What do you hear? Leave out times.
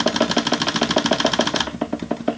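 Manual typewriter typing.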